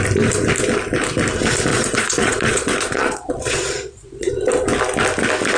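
A spoon stirring gram-flour and water batter in a steel bowl: faint, quick clicks and scrapes of the spoon against the bowl with soft wet squishing. There is a brief pause about three seconds in.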